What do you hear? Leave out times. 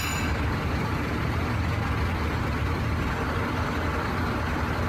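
A KiHa 75 diesel railcar's engine idling steadily.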